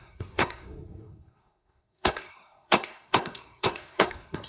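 Semi-automatic CZ pistol shots, each followed by the brief metallic ring of a steel target being hit: two shots, a short pause, then a quick string of about six.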